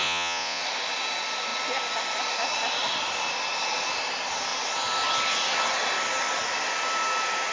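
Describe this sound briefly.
Handheld leaf blower switched on and running flat out, a steady rush of air with a high whine over it, blowing upward to hold an inflated beach ball aloft.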